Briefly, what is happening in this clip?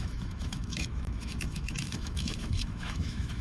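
Fillet knife cutting along a red drum's backbone and through its hard scales: a scattered run of small crackling clicks and scrapes over a steady low rumble.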